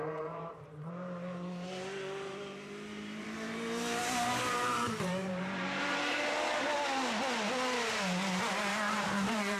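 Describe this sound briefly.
Racing cars climbing a hill at full throttle, several in turn: the engines rise in pitch and drop back at each upshift, over and over.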